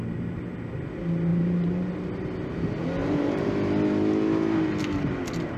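2011 Ford Edge's non-turbo 3.5-litre V6 accelerating under throttle, heard from inside the cabin. The engine note climbs in pitch from about halfway through, then drops away shortly before the end. The engine has an intermittent cylinder 6 misfire under load, which the mechanic traces to the ignition system.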